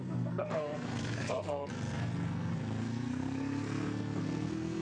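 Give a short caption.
Car engines revving up and down as a Saturn and a Buick sedan ram each other, with crunching hits of metal as they collide.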